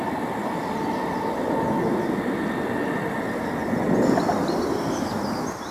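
Steady outdoor rumble with small birds chirping, swelling louder briefly about four seconds in; near the end it drops suddenly and gives way to a hissier sound.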